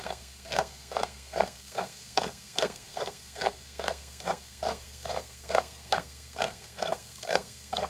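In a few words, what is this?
pepper mill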